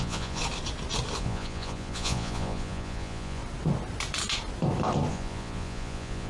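Masking tape being handled and rubbed down onto a plastic box lid: faint scattered rustling and scraping, with a louder run of crackles and a couple of dull bumps about three and a half to five seconds in.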